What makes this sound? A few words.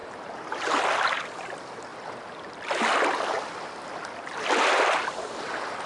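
lake waves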